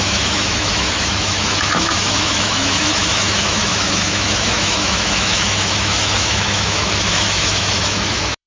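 Thin meat slices sizzling in bubbling hot fat on a platter, a steady hiss, with a few clicks of metal tongs against the plate about one and a half seconds in.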